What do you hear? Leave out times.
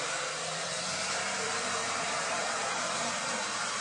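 Tractor-mounted forestry mulcher grinding down a tree stump: a steady, dense rushing noise of the rotor's teeth shredding wood, over the tractor's engine working hard under load.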